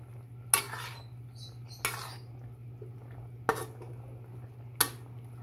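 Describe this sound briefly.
Spatula knocking and scraping against the pan (kawali) while pork pieces in sauce are stirred.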